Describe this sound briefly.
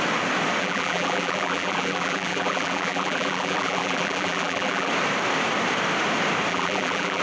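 Steady rain falling on a tin roof, slowly easing.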